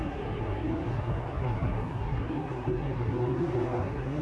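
Sotetsu 12000 series electric train running, heard from inside motor car MoHa 12501. A steady low rumble of the running gear sits under a faint motor whine that dips about halfway through and then climbs slowly in pitch.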